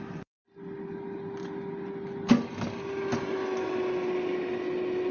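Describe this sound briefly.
Air fryer running: its fan hums steadily with a clear tone.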